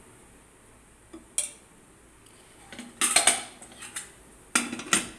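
A metal utensil clinking and knocking against a frying pan: two short clicks about one and a half seconds in, a cluster of knocks around three seconds, and two more sharp clicks near the end.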